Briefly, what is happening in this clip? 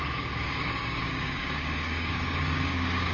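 Jet ski engine running under way, with water rushing and spraying off the hull.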